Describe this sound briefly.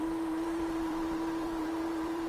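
A steady, even hum at one pitch, with a fainter higher tone above it and no change in level.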